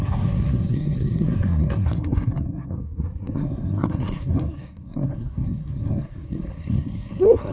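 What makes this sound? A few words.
handling noise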